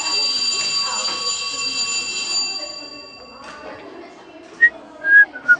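A school bell rings with a steady, high metallic tone, starting suddenly and fading out after about three seconds. Near the end, a few short whistled notes begin.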